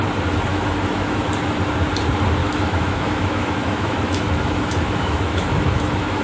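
Steady whir of an electric fan with a constant low hum. Over it come a few faint, sharp clicks of eating and of fingers mixing soaked rice in a metal plate.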